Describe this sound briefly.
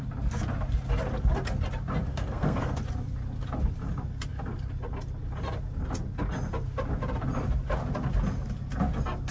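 A 1993 Subaru Sambar kei truck's 660 cc engine running steadily at low speed, heard from inside the cab, with frequent knocks and rattles as the truck bumps over a rough dirt trail.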